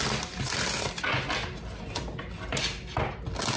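A deck of tarot cards being shuffled by hand: irregular papery rustling and slapping of cards with a few sharp clicks, loudest at the start and again near the end.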